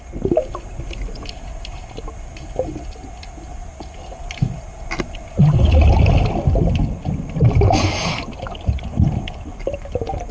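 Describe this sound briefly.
Scuba diver breathing underwater.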